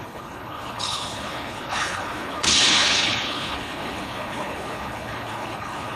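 A person coming down off a wall handstand: faint scuffs, then one sharp thud of feet landing on the rubber gym floor about two and a half seconds in, echoing briefly in the room.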